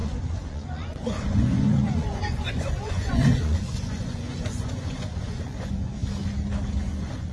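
Indistinct voices of onlookers calling out over a steady low rumble.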